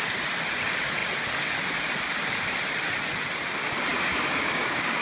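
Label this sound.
waterfall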